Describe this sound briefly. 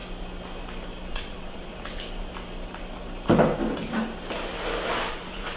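A baby macaque handling food and a plastic baby bottle on a wooden tabletop: scattered faint clicks.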